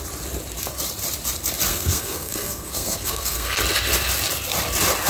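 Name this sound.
hamster bedding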